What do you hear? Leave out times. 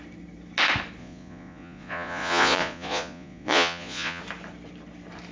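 Soft plastic IV fluid bag crinkling and a plastic 3-way stopcock and needle clicking as they are handled, in short separate bursts.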